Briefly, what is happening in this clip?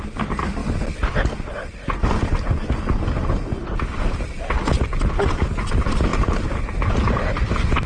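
Mountain bike descending a rocky dirt trail, heard from the handlebars: tyres rolling and crunching over dirt and rock, the bike clattering over bumps, with wind rumble on the microphone.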